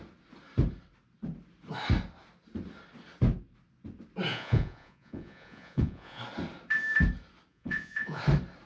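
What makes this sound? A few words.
footsteps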